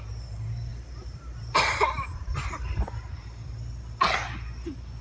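Two short coughs from a person, about two and a half seconds apart; the second is the louder.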